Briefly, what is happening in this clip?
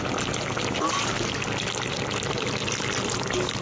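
Chicken gravy simmering in a clay pot as a ladle scoops it up and pours it back, a steady wet bubbling with a few small clicks.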